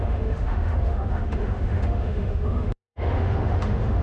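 Busy street ambience: a steady low traffic rumble with indistinct voices chattering over it. The sound cuts out completely for a moment about three seconds in, then resumes.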